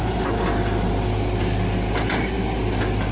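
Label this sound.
excavator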